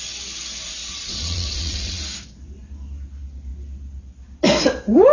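Aerosol can of Easy-Off oven cleaner spraying in one steady hiss for about two and a half seconds. Near the end a person coughs sharply and gives a short voiced grunt, reacting to the harsh fumes.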